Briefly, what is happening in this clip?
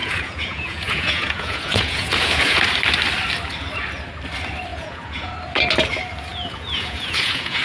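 Bean vines and leaves rustling and brushing against the recording phone as it is pushed through the plants, with three sharp knocks.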